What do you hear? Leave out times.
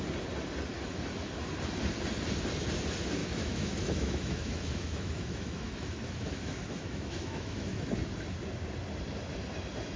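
Loaded freight cars (tank cars and covered hoppers) rolling past close by: a steady rumble of steel wheels on the rails, with the clickety-clack of wheels over the track.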